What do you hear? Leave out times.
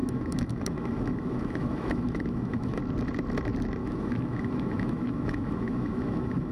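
Steady rumble of road and wind noise from travelling along a road, with a faint even drone and many small clicks and rattles.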